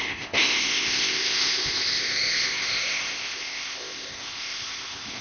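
A loud, steady hiss that starts abruptly about half a second in and eases a little past the middle.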